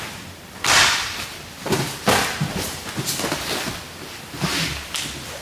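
Two grapplers in gis scrambling on a mat during a sweep: a sharp slap about half a second in, the loudest sound, then several softer thumps and cloth rustles as bodies and limbs land and shift.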